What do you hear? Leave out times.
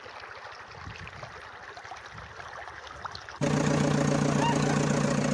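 Recorded engine sound spliced over the toy footage.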